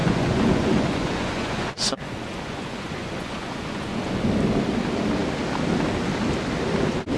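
Thunder rumbling low and continuously over the steady noise of a rainstorm. The sound cuts out briefly twice, about one and a half seconds in and near the end.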